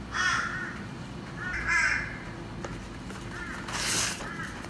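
A bird calling outside, four loud calls about a second and a half apart, the second the loudest.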